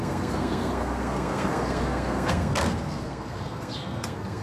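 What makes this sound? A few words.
street traffic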